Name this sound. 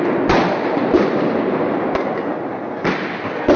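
explosions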